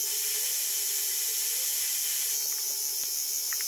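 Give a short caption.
Drill milling machine boring a hole in a steel gear shaft with a twist drill: a steady high-pitched whir with a low hum that sags slightly under the cut.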